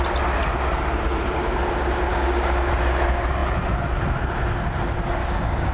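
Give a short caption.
Electric regional train approaching along the line: a steady low rumble with a faint even hum above it, growing as the train comes round the curve.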